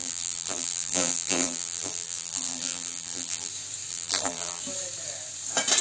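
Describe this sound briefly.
Perforated metal spatula scraping and stirring a mashed potato and pea filling in a metal kadhai on the stove, over a steady frying hiss.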